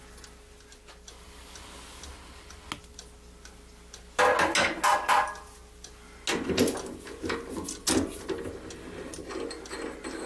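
Metal clinks and knocks of hand tools and a chuck key against a metal lathe's three-jaw chuck, in two bursts about four and six seconds in, after a quiet start.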